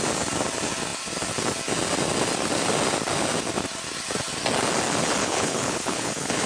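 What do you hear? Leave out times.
Large Tesla coil discharging continuously: a loud, harsh crackling buzz of high-voltage arcs streaming from the coil's top to a sprayed jet of lithium chloride solution.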